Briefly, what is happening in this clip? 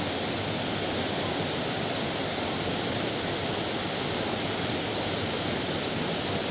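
The Rhine Falls, Europe's largest waterfall, rushing steadily: a dense, unbroken noise of the river pouring over the falls and churning through the rapids.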